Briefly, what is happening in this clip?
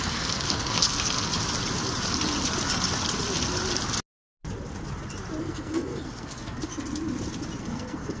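Many racing pigeons cooing together in their transport crates over a steady hiss.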